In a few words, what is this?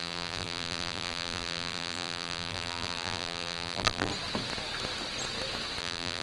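ambient noise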